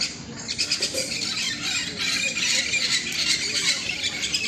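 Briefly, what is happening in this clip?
A flock of parakeets squawking and chattering in a tree: a dense, continuous mass of many overlapping high-pitched calls.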